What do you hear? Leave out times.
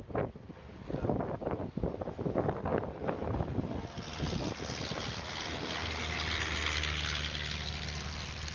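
Vintage racing car engines going past on the circuit.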